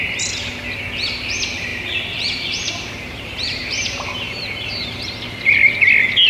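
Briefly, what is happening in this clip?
Songbirds chirping and singing.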